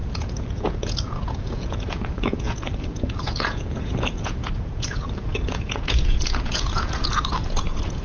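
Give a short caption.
Close-miked chewing and biting of cheese-sauce-covered fries, a dense run of small clicks from the mouth.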